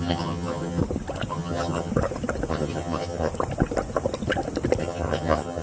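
Breath blown through a drinking straw into a test tube of water, bubbling steadily as a rapid stream of small popping bubbles.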